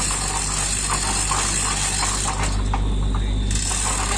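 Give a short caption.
Manual chain hoist being hauled by its hand chain, the links and ratchet clattering in rapid irregular clicks as it lifts a boat's gearbox.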